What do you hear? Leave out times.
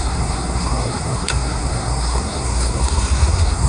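Steady chorus of insects, crickets or similar, trilling continuously at a high pitch.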